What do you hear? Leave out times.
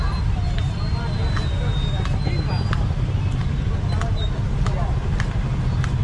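Street traffic.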